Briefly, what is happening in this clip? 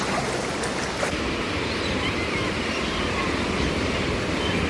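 Ocean surf washing in as a steady rush of waves.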